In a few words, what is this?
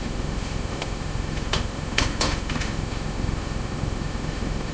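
handling noise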